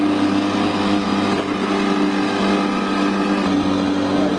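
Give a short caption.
Boat engine running steadily, heard from aboard.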